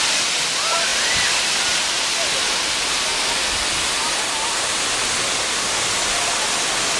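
Steady, even rush of a tall waterfall, its water cascading in many thin streams down a steep rock face.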